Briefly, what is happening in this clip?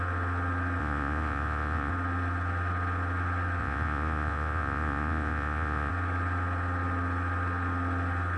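Model airplane's motor and propeller running steadily in cruise, picked up close by the onboard camera: an unchanging drone with a slow beating wobble underneath.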